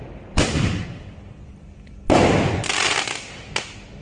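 Hand-held roman candle firing: three sharp pops, each followed by a fading hiss.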